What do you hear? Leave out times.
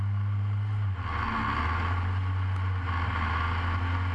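Short course off-road kart's Briggs & Stratton engine heard from onboard, running hard under racing throttle.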